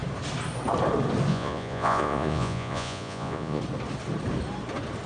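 Bowling alley din: a low rolling rumble with sharp knocks and clatter from the lanes, the loudest knock about two seconds in.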